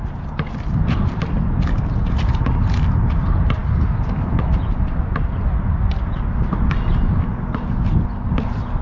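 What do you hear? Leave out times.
A basketball bouncing on an asphalt court, with irregular sharp knocks as it is dribbled and bounce-passed, along with sneaker steps. Underneath is a loud, uneven low rumble.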